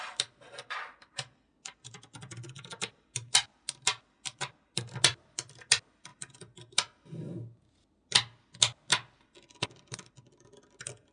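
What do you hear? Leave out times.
Small neodymium magnetic balls clicking and snapping together in quick, irregular taps as they are placed one by one.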